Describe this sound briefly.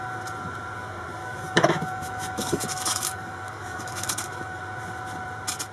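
Cotton fabric being handled and rustled on a table.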